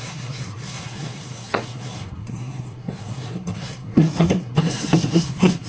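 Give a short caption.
Steel wool scrubbing a wet, greasy gas stovetop with rapid back-and-forth scratching strokes.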